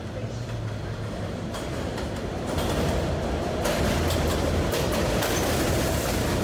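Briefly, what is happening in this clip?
Subway train arriving at an elevated station.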